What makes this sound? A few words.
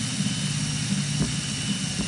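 sanding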